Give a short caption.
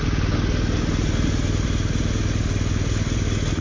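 BMW R1200GS motorcycle's boxer-twin engine running under way.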